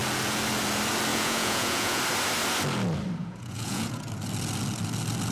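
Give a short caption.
Modified pulling tractor's engine running hard under load while pulling a sled.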